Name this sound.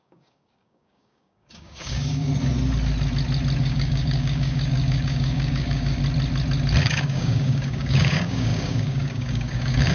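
car engine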